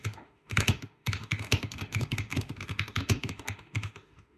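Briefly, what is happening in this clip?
Ducky One 2 Mini mechanical keyboard, foam-, tape- and penny-modded, being typed on quickly in runs of rapid keystrokes with short pauses between them.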